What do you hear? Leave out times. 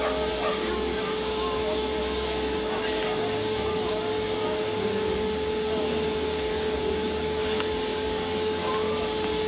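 A steady hum holding one pitch over a background haze.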